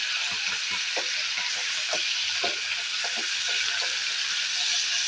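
Dried fish sizzling steadily as it fries in hot oil in a non-stick kadai, with scattered light ticks as a spatula stirs it.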